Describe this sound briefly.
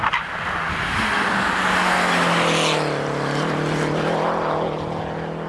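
Rally cars, among them Renault 5s, passing one at a time at speed on a special stage, engines at high revs. Three passes: each engine note swells.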